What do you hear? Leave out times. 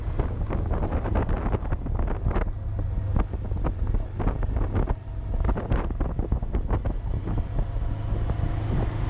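Kawasaki GPz250 Belt Drive's parallel-twin engine running as the motorcycle is ridden along a road, its pitch drifting up and down with the throttle, under steady wind noise buffeting the microphone.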